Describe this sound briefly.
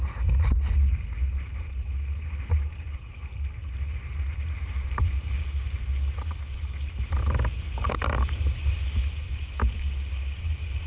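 Formula windsurf board planing fast: steady wind rumble on a boom-mounted camera with rushing water.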